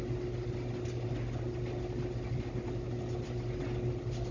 Sound effects > Objects / House appliances
MACHAppl-Samsung Galaxy Smartphone, CU Dryer, Running Nicholas Judy TDC
A dryer running.
Phone-recording, machine, dryer, run